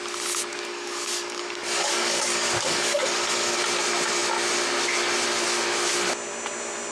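Microfiber towel being rubbed over a car's painted body panel while applying quick detailer: a rubbing swish with scattered light taps, over a steady low hum, stopping suddenly about five and a half seconds in.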